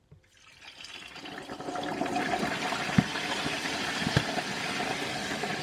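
A loud, steady rushing noise that builds up over about a second and a half and then holds, with a couple of sharp low knocks. Its level is enough to swamp the recording.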